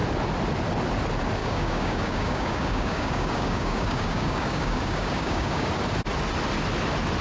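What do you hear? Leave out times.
Mountain stream water pouring steadily over a small concrete weir and rushing through the whitewater just below it, heard close up as a loud, even rush.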